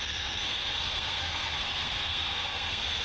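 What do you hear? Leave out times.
Wind rushing over the camera microphone from the airflow of a paraglider in flight.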